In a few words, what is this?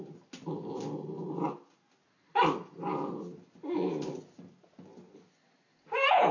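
dog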